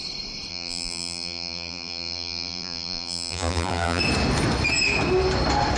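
Crickets chirring steadily, then about three and a half seconds in an iron slide bolt on a wooden door is drawn back, with metallic clicks, scraping and clinking as the door is unlatched and opened.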